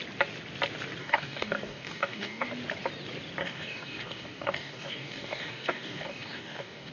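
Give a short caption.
Water buffalo grazing: a scatter of sharp clicks and snaps of grass being torn and cropped.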